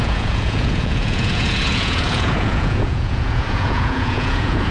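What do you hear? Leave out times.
Busy town-street traffic heard from a moving vehicle: a steady low road rumble throughout.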